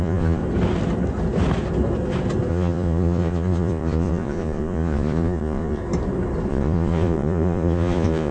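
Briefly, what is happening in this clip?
Lorry engine running while driving, heard from inside the cab: a steady low drone with a few faint clicks.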